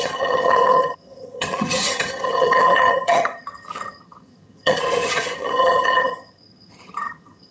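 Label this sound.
spoon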